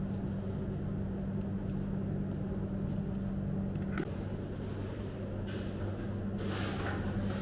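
A steady low mechanical hum, typical of kitchen machinery, with a single click about four seconds in and a couple of short rustling hisses near the end.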